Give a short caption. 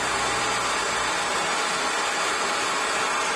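Handheld gas blowtorch burning with a steady, loud rush of flame, heating a copper Yorkshire solder-ring fitting until the solder runs out at the joint.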